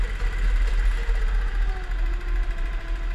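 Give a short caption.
Drift kart motor revving up and down over and over.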